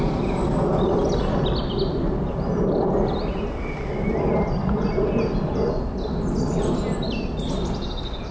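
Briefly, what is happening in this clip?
Outdoor ambience of birds chirping and singing in short, scattered calls over a steady low background noise.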